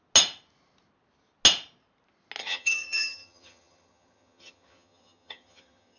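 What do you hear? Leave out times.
Hand hammer striking a slot punch driven into a hot round bar in a bottom swage on the anvil.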